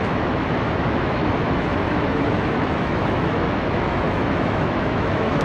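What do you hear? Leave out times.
Steady, loud rush of Niagara Falls' water pouring over the crest, a dense unbroken noise that never lets up.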